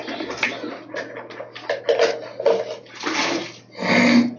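A man spluttering and coughing with a mouthful of something foamy, in a run of irregular noisy bursts; the two loudest come near the end, the last with a strained, voiced edge.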